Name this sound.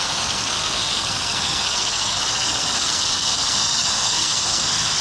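ambient noise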